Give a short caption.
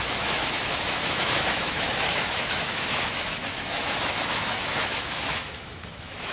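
Fertilizer pouring out of a woven plastic sack onto soil.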